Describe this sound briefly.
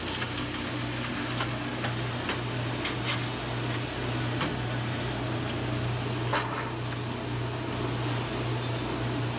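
Industrial finger-jointing line running: a steady motor and conveyor hum, with a few sharp knocks now and then.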